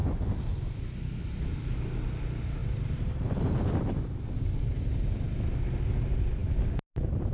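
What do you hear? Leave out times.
Wind buffeting the microphone of a moving motorcycle: a loud, steady rush of air, heaviest in the low end, with the bike's running and road noise underneath.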